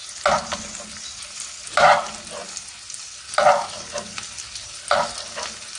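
Metal spoon knocking and scraping against a frying pan about every second and a half as melted butter is spooned over a frying egg, with the butter sizzling faintly underneath.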